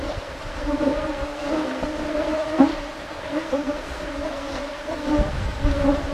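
A swarm of mosquitoes whining close around the microphone: several overlapping, wavering hums, with a light knock about two and a half seconds in.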